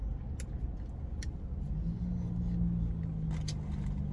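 A car engine idling with a steady low rumble. A steady hum joins about two seconds in, and there are a few faint clicks.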